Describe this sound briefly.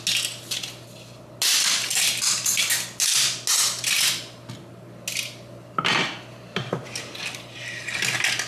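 Dry lasagna noodles snapped by hand into pieces: quick runs of sharp cracks in two main bursts, a few more single snaps after them.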